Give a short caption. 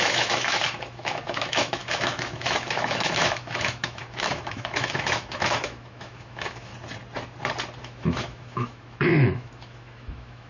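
A large plastic snack bag crinkling and crackling in the hands as it is pulled open.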